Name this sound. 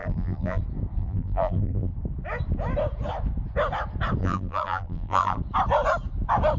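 dog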